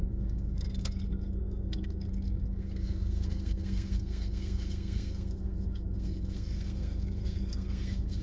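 Steady low hum of a car idling, heard inside the cabin. Over it come a few sharp clicks and rustles from someone chewing a burger and handling its paper wrapper.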